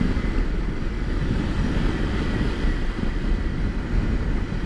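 Kawasaki Versys-X 300 motorcycle ridden over a corrugated dirt road, heard from the rider's camera: a steady, choppy rumble of wind, engine and tyres on gravel.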